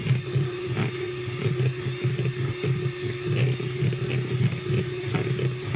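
Electric hand mixer running steadily, its beaters churning thick cake batter, with irregular light knocks as they strike the bowl.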